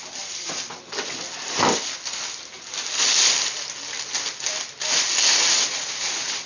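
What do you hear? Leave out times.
Clear plastic bag crinkling and rustling as it is handled around a vacuum cleaner, with a few sharp clicks and knocks along the way.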